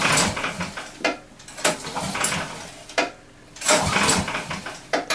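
The 20-horsepower engine of a motor towing sled being cranked in repeated short bursts of turning over and rattling, not yet running.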